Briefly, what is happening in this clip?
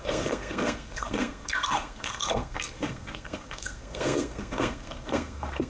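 Close-miked chewing of Oreo O's cereal in milk.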